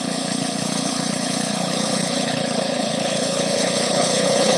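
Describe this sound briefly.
Small engine of a 3.38 hp walk-behind power weeder running steadily under load as it weeds between crop rows.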